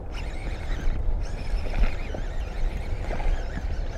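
Wind rumbling on the microphone, with a few faint clicks and splashes as a small hooked bass is reeled in on a baitcasting reel.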